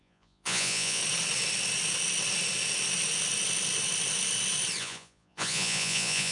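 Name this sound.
food processor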